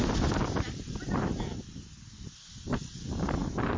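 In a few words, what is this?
wind noise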